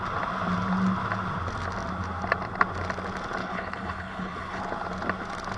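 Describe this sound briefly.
Steady rush of airflow over a hang glider and its wing-mounted camera in flight, with scattered short clicks and rattles.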